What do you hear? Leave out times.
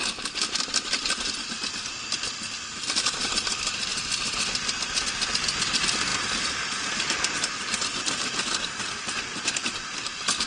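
Summer toboggan sled running down a steel-trough alpine slide, rattling in rapid clicks over a rushing noise.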